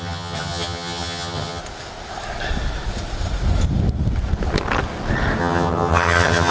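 Honda Hornet inline-four motorcycle engine, quiet at first, then a low running rumble that starts about two and a half seconds in and carries on.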